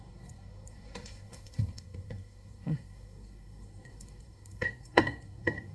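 Serving spoon scooping cooked rice, lentils and pasta onto a ceramic plate: soft scrapes and a scatter of clinks and knocks of the spoon against the pot and plate, the loudest about four and a half seconds in. A low steady hum runs underneath.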